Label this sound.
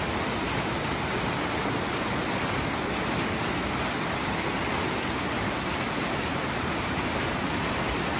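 floodwater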